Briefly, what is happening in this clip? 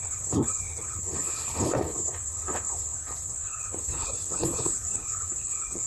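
Steady high-pitched drone of insects.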